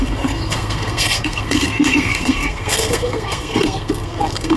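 Eating sounds from a mukbang meal, with a few sharp clicks and clinks (three stand out) over softer mouth and handling noises.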